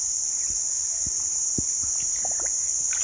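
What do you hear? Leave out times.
Steady, high-pitched chorus of insects, unbroken throughout.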